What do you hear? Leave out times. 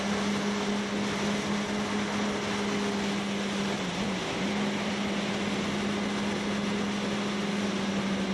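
Motorcycle engine running at a steady cruise under heavy wind rush on the bike-mounted microphone.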